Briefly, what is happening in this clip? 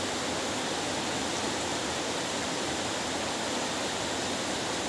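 Steady, even hiss of heavy rain falling, with no break or change.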